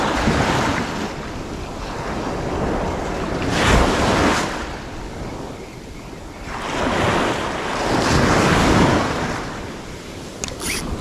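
Ocean surf washing up the beach in repeated swells, each wave rising to a rush and falling away, with wind buffeting the microphone.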